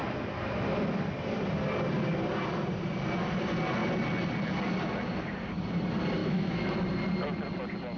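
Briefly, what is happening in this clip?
A Boeing 757's twin jet engines at climb power as it climbs out overhead after takeoff.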